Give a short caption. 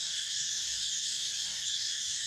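Dense insect chorus: a loud, steady, high-pitched buzz that never changes.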